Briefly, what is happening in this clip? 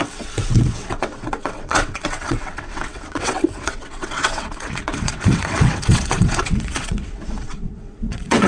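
A cardboard trading-card box and pack wrapper being opened by hand: papery tearing, crinkling and rustling, with many light clicks as the cards are handled.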